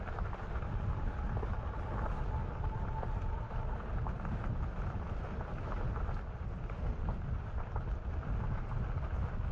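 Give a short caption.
Wind buffeting the microphone of a camera on a moving bicycle: a steady, gusty rumble.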